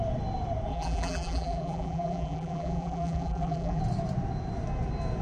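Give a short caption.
A siren-like warble.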